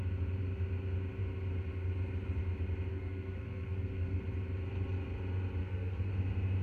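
A car driving at a steady speed: a low, even drone of engine and road noise, with a faint steady hum above it.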